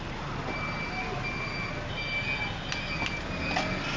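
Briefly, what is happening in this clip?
Busy street ambience: steady traffic noise from road vehicles.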